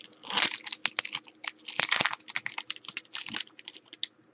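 Foil wrapper of a trading-card pack being torn and peeled open by hand: a dense run of sharp crackles, with longer rustling tears about half a second and two seconds in.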